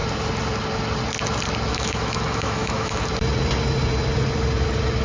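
A car with its engine running and a faint steady hum; a handful of sharp crackles and clicks as crumbs and grit crunch under its tyre, the loudest about a second in. Then a low rumble from about three seconds in as the car rolls forward over asphalt.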